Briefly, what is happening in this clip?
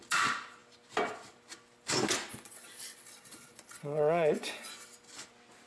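Steel furnace burner tubes of a Lennox WhisperHeat G20 being handled and slotted into their bracket on a wooden workbench: scattered metal clinks, taps and scrapes.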